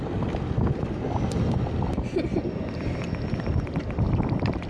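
Wind buffeting the microphone in gusts, with scattered light knocks and clicks from handling a stone crab out of a plastic crab trap.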